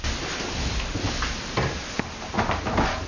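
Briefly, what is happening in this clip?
Paint roller rubbing over drywall in repeated strokes, mixed with knocks and scrapes of interior building work.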